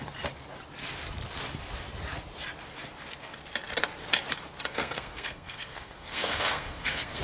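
Hands working a bicycle tyre onto the rim of an e-bike rear wheel: irregular rubber-on-rim rubbing and scuffing with scattered small clicks, mixed with the rustle of a padded nylon jacket.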